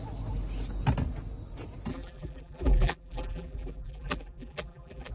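A car door shutting with one loud thump about three seconds in, among smaller clicks and knocks of someone getting out of a parked car.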